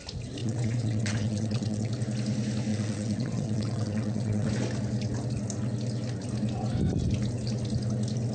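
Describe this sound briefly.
Water splashing and dripping as a wet blanket is wrung and rinsed by hand over a washtub.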